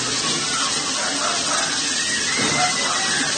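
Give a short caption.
Chicken simmering in a yogurt-based gravy in a wok: a steady, soft sizzle and bubble of the hot liquid.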